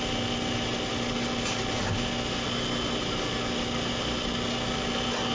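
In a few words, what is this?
hum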